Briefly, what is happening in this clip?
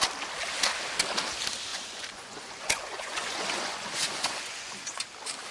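Shovels scraping and crunching into oil-soaked beach gravel, with clumps of oily sludge dropped into white sacks. Stones clink sharply every so often over a continuous scraping noise.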